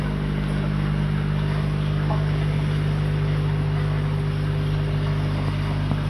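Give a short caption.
A steady machine hum with several fixed low tones, unchanging throughout, with a few faint ticks.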